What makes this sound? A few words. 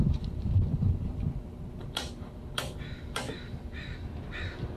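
switch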